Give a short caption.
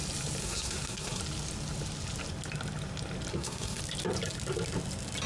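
Food frying on a hot griddle.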